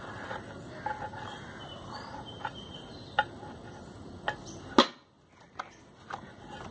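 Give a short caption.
Scattered light taps, clicks and scrapes of hands working a grooved tile against a dry arecanut leaf sheath.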